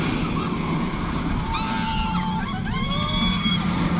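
Bolliger & Mabillard inverted roller coaster train running at speed: steady wind rush and a low rumble from the train on the track. Riders scream about halfway through, in two stretches of a second or so each.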